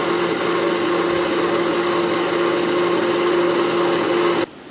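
Electric mixer grinder (mixie) running at speed, blending a runny cake batter of eggs, sugar, oil and curd in its jar, with a steady motor hum. It switches off and cuts off suddenly near the end.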